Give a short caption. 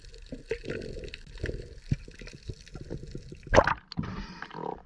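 Underwater sound picked up by a camera during a night dive over a reef: scattered faint clicks and crackle.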